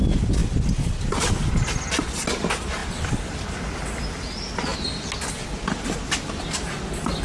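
Sharp knocks of a tennis ball being struck by rackets and bouncing on a clay court, coming at irregular intervals, the loudest about two and a half and seven seconds in. Wind rumbles on the microphone during the first second.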